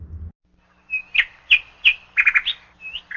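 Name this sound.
bird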